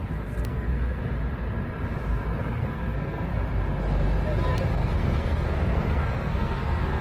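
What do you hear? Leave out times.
A steady low rumble of background noise.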